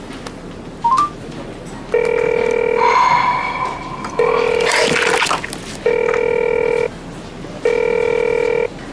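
Mobile phone call ringing out: the caller hears the ringback tone through the handset, four one-second tones about two seconds apart, while waiting for the other party to answer. A short rising beep comes about a second in, and there is a brief rustle midway.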